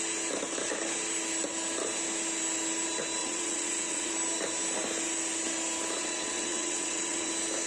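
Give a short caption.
Silver Crest electric hand mixer running steadily with a whine as its twin beaters whip sponge-cake batter in a bowl.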